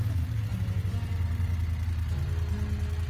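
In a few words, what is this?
motorcycle engine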